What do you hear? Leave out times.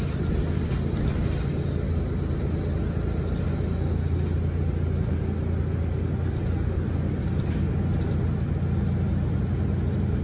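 The Cummins ISL9 diesel engine and ZF EcoLife automatic transmission of a 2011 Orion VII 3G transit bus, running under way.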